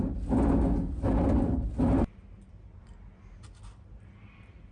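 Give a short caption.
Hand-pumped clay pot bellows blowing a charcoal fire.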